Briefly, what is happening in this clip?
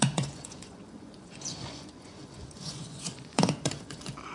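Fillet knife cutting a bass fillet away from the backbone on a plastic cutting board: faint, irregular crunches, clicks and scrapes as the blade works through skin and bone.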